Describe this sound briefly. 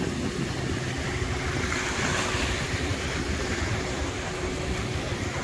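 Steady low motor hum over a wash of wind and water noise.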